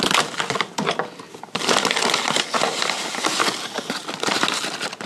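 Plastic Nesquik cocoa powder bag crinkling as it is handled and worked open at the top, with a short lull after about a second.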